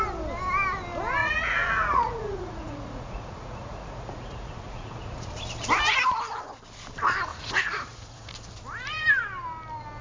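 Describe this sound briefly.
Tomcats caterwauling in a fight standoff: long wavering yowls that rise and fall.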